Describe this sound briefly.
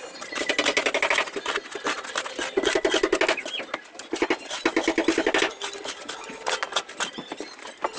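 A shovel and a hoe scraping and turning a pile of gravel and cement mix, with short bursts of gritty rasping and scattered clicks of stones.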